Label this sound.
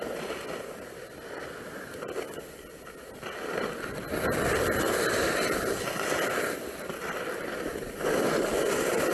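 skis on snow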